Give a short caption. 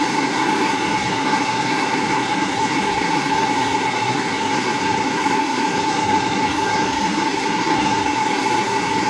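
Metal lathe running steadily with its gear train engaged, a steady hum and whine, while a single-point tool takes a thread-cutting pass on a 7/8-inch UNF thread.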